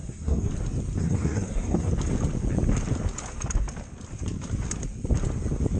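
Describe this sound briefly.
Wind rushing over the microphone, with irregular knocks and rattles throughout.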